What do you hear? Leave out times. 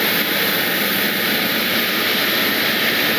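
Large diesel engine of a tracked trencher running hard, a loud steady drone with a constant low hum.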